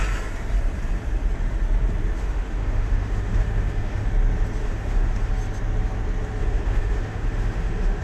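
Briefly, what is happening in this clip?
Heard from inside the cab: a vehicle's engine running and its tyres on a gravel road, a steady low rumble.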